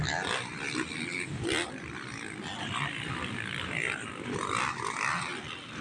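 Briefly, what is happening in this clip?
Several motocross dirt bikes' engines revving hard, with spectators' voices mixed in.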